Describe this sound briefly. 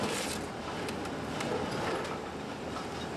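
Hyundai tracked excavator's diesel engine running under load as it tears into a wood-frame, vinyl-sided house, with repeated cracks and crashes of splintering timber and siding.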